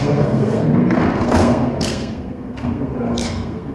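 Indistinct low talk of several people in a room, broken by four sharp clicks or taps: one at the start, two close together about one and a half seconds in, and one more near the end.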